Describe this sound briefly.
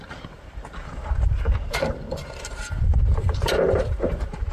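Wind rumbling on the microphone, with irregular knocks and rattles from a metal wheelbarrow carrying a large rock being pushed over stony dirt, and footsteps. A few sharper knocks stand out.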